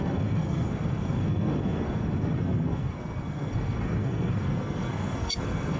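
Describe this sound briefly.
Airflow buffeting the microphone of a Sony HDR-AS15 action camera riding on a Bird of Time RC sailplane in gliding flight: a steady, loud rush of wind noise, with one short click late on.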